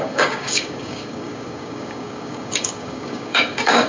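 Dry reindeer moss being pulled apart and handled by hand: a few short, soft rustles, then two louder scrapes just before the end.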